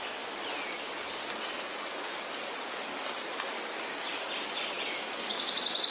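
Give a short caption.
Forest birds singing: fast trilled phrases.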